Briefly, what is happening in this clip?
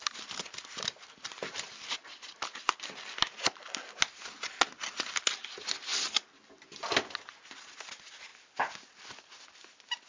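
Nylon dog toy being squeezed and handled: fabric rustling and crinkling under the hands.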